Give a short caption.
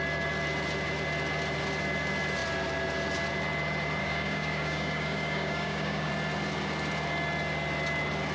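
Kubota compact tractor's diesel engine running steadily at working speed, driving a rotary brush cutter, with a steady high whine on top of the engine note.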